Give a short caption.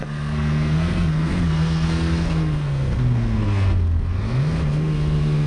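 Chevrolet Opala's four-cylinder engine pulling hard under acceleration, heard from inside the cabin.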